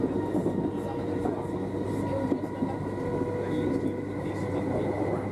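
Inside a class 319 electric multiple unit running steadily at speed: continuous rumble of wheels on the track with a steady whine from its GEC G315BZ traction motors.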